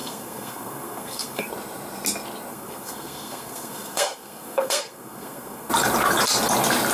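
Beer poured from a can into a glass, a splashing, fizzing pour starting about five and a half seconds in and running on. A couple of sharp clicks come just before it.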